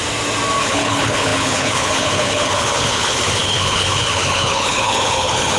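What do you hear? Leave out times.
DB Regio class 440 (Alstom Coradia Continental) electric multiple unit running past: wheels rumbling on the rails, with the whine of its electric traction drive slowly falling in pitch.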